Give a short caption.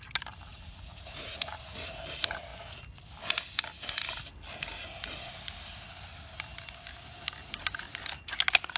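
Aerosol spray paint can (Rust-Oleum Universal metallic paint-and-primer) hissing in long sprays with short pauses.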